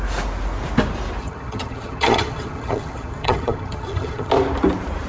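A screwdriver and fingers working wires into the terminals of a circuit breaker in a plastic electrical enclosure: a handful of scattered clicks and taps, the loudest about four and a half seconds in.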